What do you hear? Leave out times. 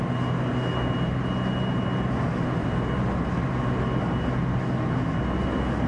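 Onboard running sound of a Kintetsu 5200 series electric train, heard inside motor car Mo 5253: a steady rumble of wheels on rail with a thin high whine over it, and a few rail-joint clicks in the later part.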